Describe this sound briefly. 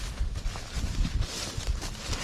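Footsteps pushing through dense, leafy kudzu undergrowth: irregular rustling and brushing of vines and leaves against legs, with soft thuds of steps on the ground.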